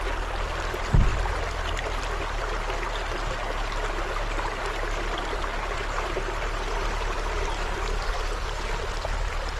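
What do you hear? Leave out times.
Shallow, stony mountain brook babbling steadily over rocks.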